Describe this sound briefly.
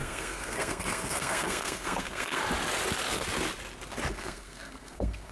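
Plastic bubble wrap crinkling and rustling, with cardboard scraping and handling, as a boxed kit is pulled out of its packing.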